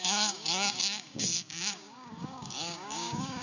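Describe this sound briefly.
HPI Baja large-scale RC buggy's small two-stroke petrol engine revving up and down as it is driven, its pitch rising and falling with the throttle.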